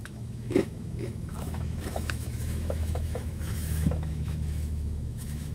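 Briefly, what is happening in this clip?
A crisp-centred M&M chocolate candy being bitten and chewed: faint crunching.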